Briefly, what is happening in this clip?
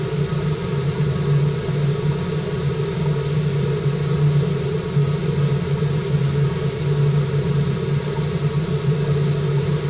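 Steady low machine hum with an even rush of water over it, the constant running of a fish-farm tank's water system heard underwater.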